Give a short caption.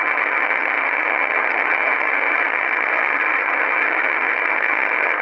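Icom IC-R8500 shortwave receiver tuned to 4625 kHz upper sideband, giving a steady hiss of static with the Russian military 'Buzzer' station's buzzing tone faint, just barely above the noise floor.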